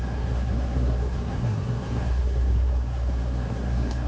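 Tour boat's engine running with a steady low drone, heard from aboard.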